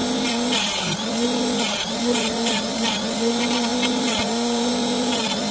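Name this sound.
rotary tool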